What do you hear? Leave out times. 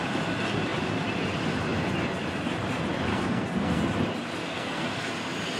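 Double-stack intermodal freight cars rolling past: a steady rumble and clatter of steel wheels on the rails.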